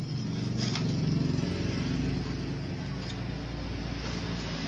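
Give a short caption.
Light clicks and knocks of a TV circuit board being handled.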